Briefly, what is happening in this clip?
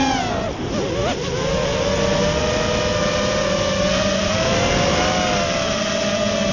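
Eachine X220 Wizard racing quadcopter's brushless motors and propellers whining, heard from on board the drone.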